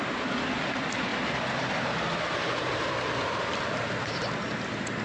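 Steady rushing noise of water and wind around a kayak moving along the lake.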